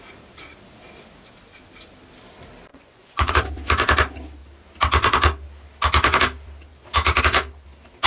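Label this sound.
hand saw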